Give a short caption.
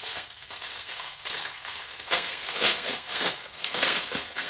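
Clear plastic packaging bags crinkling and rustling as they are handled and opened, in quick irregular crackles.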